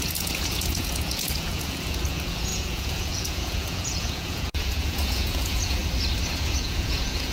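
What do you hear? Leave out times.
Light rain falling on a shallow muddy puddle and wet grass: a steady patter over a low rumble.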